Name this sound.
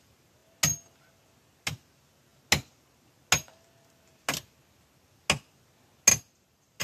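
knocking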